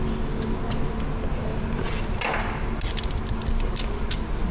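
Small metal airsoft gun parts clicking and clinking in the hands as the nozzle tip and base are fitted and tightened with a pin and a flat tool. There are a few sharp clicks and a short scrape about midway.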